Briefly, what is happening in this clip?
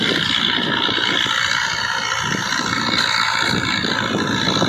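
New Holland Fiat 640 tractor's diesel engine running steadily under load as it pulls an 18-disc harrow through dry soil, swelling and fading as the tractor moves.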